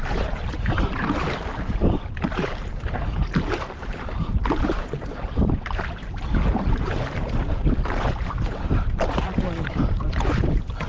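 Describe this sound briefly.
Paddles of a two-person outrigger canoe stroking and splashing through the water in a steady rhythm, with water rushing along the hull. Wind buffets the microphone throughout.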